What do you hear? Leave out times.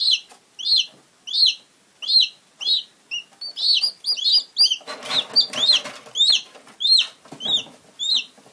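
Newly hatched chicken chick peeping.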